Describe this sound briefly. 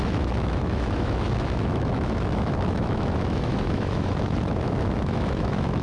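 Single-engine light aircraft's piston engine and propeller running at a steady drone, mixed with rushing airflow, during the descent toward the runway.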